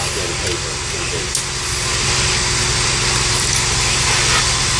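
Steady low mechanical hum with a faint steady tone above it, and a single faint click about one and a half seconds in.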